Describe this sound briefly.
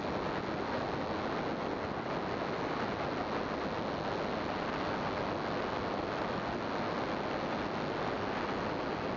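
Small RC airplane in flight with its Ohlsson & Rice Compact III two-stroke gasoline engine and propeller running steadily, heard from the wingtip with airflow rushing over the microphone.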